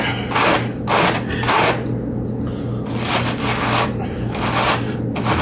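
Wool being hand-carded between two wooden hand carders: the wire teeth brush through the fleece in quick scratchy strokes, about two a second, with a short pause about halfway before a few more strokes.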